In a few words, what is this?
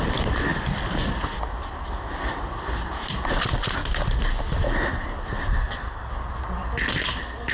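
airsoft gear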